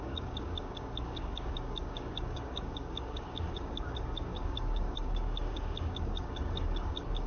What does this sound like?
Sound effects > Objects / House appliances
CLOCKMech-Blue Snowball Microphone Stopwatch, Wind, Start, Tick, Stop Nicholas Judy TDC
A stopwatch winding, starting, ticking and stopping.
start, wind, Blue-Snowball, Blue-brand, stopwatch, tick, stop